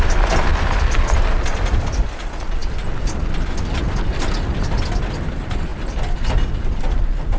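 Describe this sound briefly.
Truck driving on a gravel dirt road.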